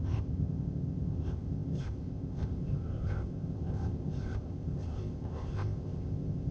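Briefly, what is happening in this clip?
Wooden graphite pencil sketching on paper, short scratchy strokes at irregular intervals, over a steady low room hum.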